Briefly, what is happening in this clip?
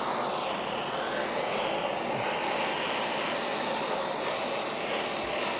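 Handheld gas torch burning with a steady rushing hiss as its flame scorches the edges of a carved wooden sign.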